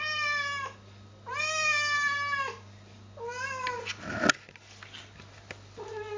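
Silver tabby Scottish Fold cat meowing four times, the first two calls long and drawn out, asking to be petted. A single sharp knock about four and a half seconds in.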